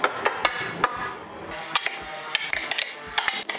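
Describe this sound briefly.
Two Infinity Nado 3 battle spinning tops spinning in a plastic stadium, knocking against each other and the stadium wall in many sharp, irregular clicks.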